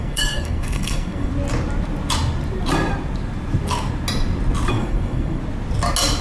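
Spoons and crockery clinking lightly and irregularly as food is served and eaten from bowls and plates, about a dozen short clicks spread over the stretch.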